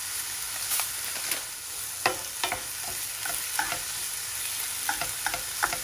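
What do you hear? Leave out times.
Callaloo sautéing in butter in a non-stick frying pan with a steady light sizzle, while a wooden spoon stirs and scrapes through it, giving scattered clicks and scrapes against the pan.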